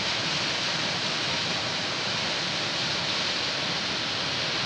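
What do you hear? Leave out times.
Waterfall: the steady rushing hiss of falling water, even and unbroken.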